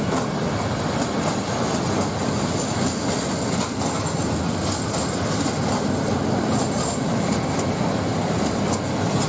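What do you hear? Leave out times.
Freight train of covered cement hopper wagons rolling past at close range: a steady rumble of wheels on rail with the clatter of wagons going over the track.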